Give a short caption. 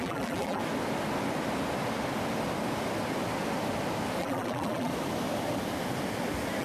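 The fast-flowing Jaldhaka river rushing over boulders in white-water rapids: a steady, unbroken rush of water.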